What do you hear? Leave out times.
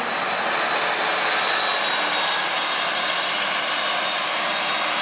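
Claas Jaguar 970 self-propelled forage harvester with Orbis 750 corn header running under load while chopping silage maize, together with a Claas Axion tractor pulling a silage trailer alongside: a loud, steady mechanical hum over a rushing noise.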